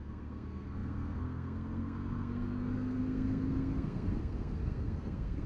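Honda Varadero 1000 XL V-twin motorcycle engine accelerating out of a bend, its note rising and growing louder, with a gear change about three and a half seconds in. Wind rushes over the helmet-mounted microphone.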